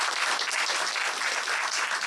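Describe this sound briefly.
Audience applauding, starting all at once and keeping up steadily.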